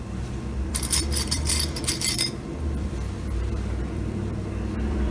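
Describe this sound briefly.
Fabric clips clicking and clinking as they are handled and clamped onto a folded fabric strip.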